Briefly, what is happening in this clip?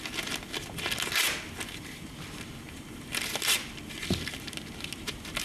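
A sheet of paper being torn by hand.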